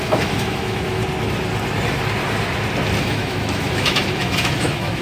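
Inside a 2001 MAN NL222 low-floor city bus: the diesel engine running with a steady low hum, and a few short rattles about four seconds in.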